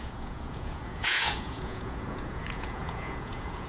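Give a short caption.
A person breathing: a soft breath out.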